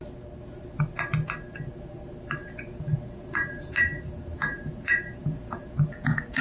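A thin wooden stirring stick clinking against the sides of a glass measuring cup as it stirs milk with melted gelatin, each tap giving a short glassy ring. The taps come irregularly, one or two a second, starting about half a second in and coming faster near the end.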